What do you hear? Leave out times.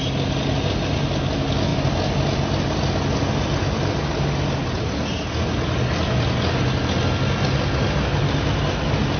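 1952 Farmall Super A tractor's four-cylinder gasoline engine running steadily at low speed.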